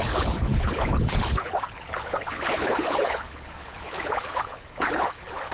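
Wind rumbling on the microphone outdoors. It cuts off sharply about one and a half seconds in to a quieter hiss without the rumble, and comes back near the end.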